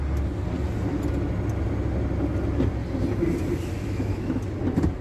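A truck's diesel engine running while driving in slow traffic, heard from inside the cab as a steady low drone. The deepest part of the drone eases about half a second in.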